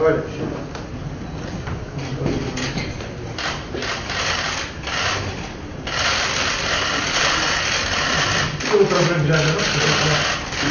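Many camera shutters clicking in rapid bursts, becoming a dense clatter about six seconds in, with a few voices in between.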